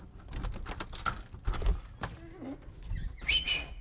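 Keys rattling and clicking in a front-door deadbolt lock as it is unlocked, with a run of knocks and clicks as the door is opened. A short high squeak comes near the end.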